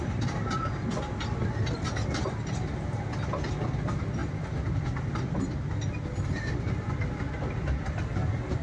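Amusement-park toy train running on its track, heard from aboard: a steady low rumble with frequent irregular clicks and rattles from the wheels and carriage.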